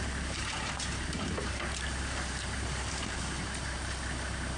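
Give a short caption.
Low, steady hum of an idling vehicle engine, with scattered faint clicks and rustles.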